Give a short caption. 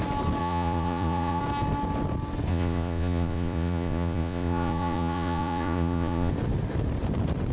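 A MEMU train's horn sounds in repeated long blasts at one steady pitch.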